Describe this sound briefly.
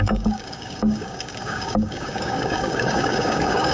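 Muffled underwater noise picked up by an action camera in its waterproof housing.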